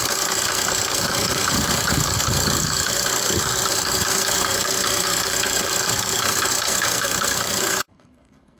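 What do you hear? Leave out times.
Mercedes-Benz OM603.971 3.5-litre turbodiesel straight-six idling in a W140 S350 Turbodiesel, with a steady, rhythmic diesel clatter.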